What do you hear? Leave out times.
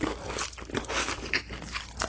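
Close-miked crunching and chewing of crispy fried chicken: bites into the battered drumstick's coating crackle sharply between spells of chewing.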